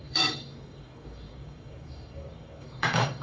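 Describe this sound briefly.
A few sharp kitchen clinks and knocks: a metal spoon against a glass mixing bowl and small fluted metal moulds set down on a granite counter.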